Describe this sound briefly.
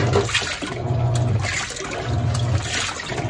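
Panasonic NA-F140B6 top-load washing machine agitating a load of work jeans in the rinse.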